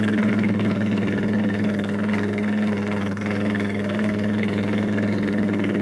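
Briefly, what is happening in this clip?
A man's lip trill: a steady stream of breath blown through loose, closed lips makes them buzz continuously, hummed at one low steady pitch.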